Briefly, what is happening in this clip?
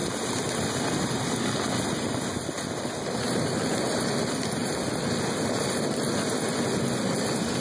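Dog sled moving along a packed snow trail behind its team: a steady rushing noise of the runners sliding over the snow mixed with wind on the microphone.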